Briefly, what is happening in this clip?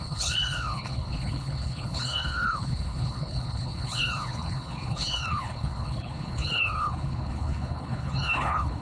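A three-week-old kitten mewing over and over: short, high calls that rise and fall in pitch.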